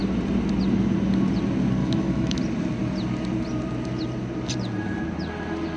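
A car engine idling with a steady low hum, with short high bird chirps scattered over it.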